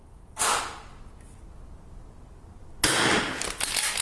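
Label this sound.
rifle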